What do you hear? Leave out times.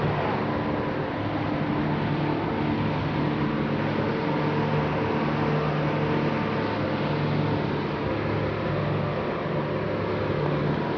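Motorboat's engine running steadily at speed under the rush of water from the wake and hull.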